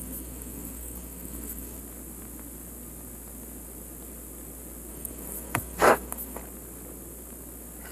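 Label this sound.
tape hiss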